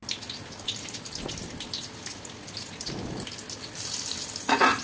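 Spring rolls sizzling and crackling in hot oil in an aluminium kadai. Near the end a utensil knocks against the pan as the rolls are moved.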